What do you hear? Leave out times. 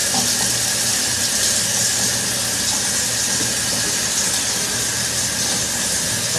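Kitchen faucet running into a stainless steel sink.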